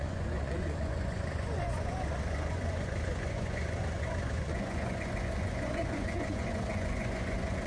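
Outdoor ambience dominated by a steady low engine hum, like a vehicle idling, with faint voices of people talking in the background.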